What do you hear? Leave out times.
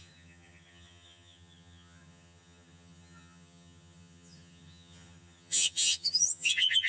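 Orange-headed thrush singing loudly in short phrases of rapid, fast-repeated notes.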